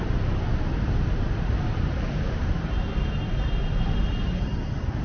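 City street traffic: cars, a van and motorbikes passing close by on wet asphalt, a steady rumble of engines and tyre noise.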